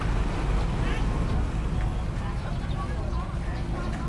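Busy street-market background: a steady low rumble with faint, scattered voices of people nearby.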